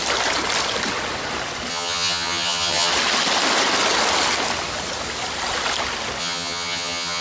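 A steady rushing noise with no tone to it, swelling about three seconds in and easing off again by about five seconds.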